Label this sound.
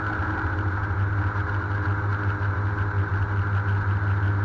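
airboat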